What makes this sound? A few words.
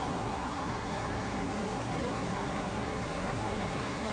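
motorcycle engine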